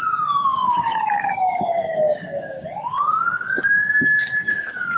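Emergency vehicle siren wailing: its pitch falls slowly, rises again about three seconds in, holds high briefly, then starts to fall once more.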